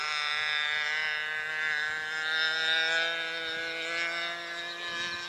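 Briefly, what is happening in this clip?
Super Tigre G-60 single-cylinder two-stroke glow engine of a large radio-controlled model airplane running in flight. Its pitch slides down and up, and its loudness swells and fades as the plane passes and the throttle changes.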